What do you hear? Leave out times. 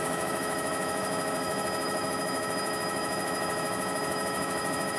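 Helicopter in flight heard from inside the cabin: a loud, steady engine and rotor drone with several steady whining tones over it.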